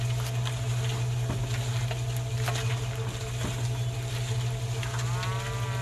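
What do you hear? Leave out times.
Small electric motor running steadily, belt-driving a miniature grinding mill, with a constant low hum and scattered light clicks.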